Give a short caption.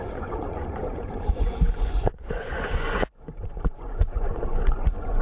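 Scuba divers breathing through their regulators underwater.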